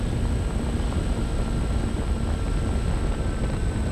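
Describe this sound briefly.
Twin electric motors and propellers of a MyTwinDream FPV plane whining in cruise, heard from on board over heavy wind rush.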